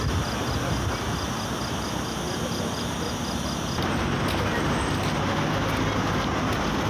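Steady outdoor background noise with distant road traffic, with a faint high regular pulsing at first. About four seconds in it cuts to a louder, fuller hiss with a few faint ticks.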